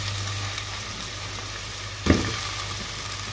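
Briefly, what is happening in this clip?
A knife chopping potato on a wooden cutting board, a few sharp knocks.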